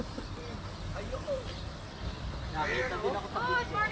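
Indistinct voices over a steady low rumble, with the clearest voice coming in about three seconds in.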